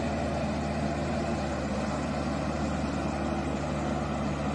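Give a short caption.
Diesel engine of a JCB backhoe loader running steadily.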